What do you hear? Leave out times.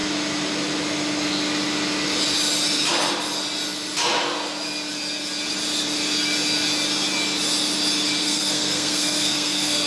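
Steel fabrication shop machinery running with a steady hum and a rasping tool noise.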